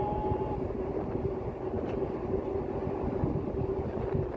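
Steady drone of a ship's engines and deck machinery with a constant hum, and wind buffeting the microphone. A held high tone cuts off under a second in.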